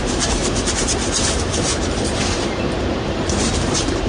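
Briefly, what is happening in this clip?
Light scratchy brushing and paper rustling, many short scrapes and ticks, as decoupage glue is brushed on and book pages are pasted onto cardboard packaging.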